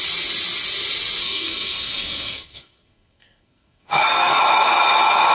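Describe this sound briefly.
A man's slow, deep breathing.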